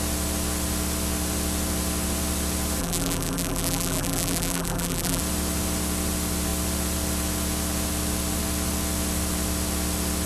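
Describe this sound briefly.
Steady electrical mains hum with faint hiss, unchanging throughout, and no arena sound. The audio track has dropped out, leaving only the hum of the recording chain.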